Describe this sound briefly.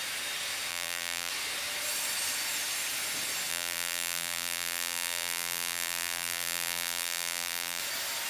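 Steady running noise of a sawmill production line, band saws and roller conveyors together, a continuous hiss with a faint low hum beneath.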